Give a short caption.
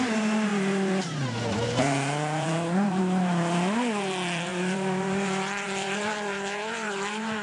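Race car engine on a dirt track revving hard and lifting off through the corners, its pitch rising and falling repeatedly.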